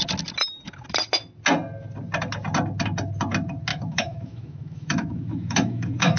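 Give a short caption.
Hand ratchet clicking in several quick runs while the rear shock absorber's mounting bolts are backed out, with sharp metallic clinks of wrenches against the bolt hardware between the runs.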